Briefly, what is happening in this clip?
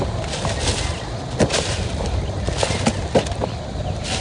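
Long-handled hoe chopping and scraping dry, clumpy soil, with clods dropping onto plastic mulch film, in irregular knocks and scuffs, and footsteps on the dirt. The soil is being heaped along the film's edges to hold the sheet down.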